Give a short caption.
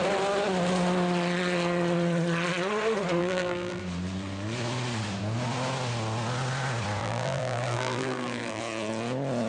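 Turbocharged rally cars, a Škoda Fabia RS Rally2 and a Peugeot 208 Rally4, flat out one after another on a gravel stage, their engines climbing and dropping in pitch through gear changes and lifts, with tyres scrabbling on the loose surface.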